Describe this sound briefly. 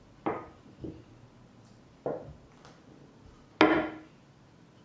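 Small wooden rolling pin knocking against a bamboo cutting board as dough is rolled out: seven sharp wooden knocks at uneven intervals, two of them louder than the rest.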